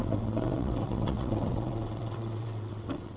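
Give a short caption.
2010 Toyota FJ Cruiser's 4.0-litre V6 idling with the truck barely moving, heard from inside the cabin, with a steady low hum.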